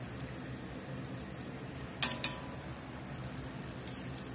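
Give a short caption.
Battered chicken tenders deep-frying in hot oil: a steady sizzle with fine crackling.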